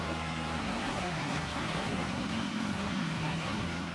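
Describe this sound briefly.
An engine running steadily with a deep hum.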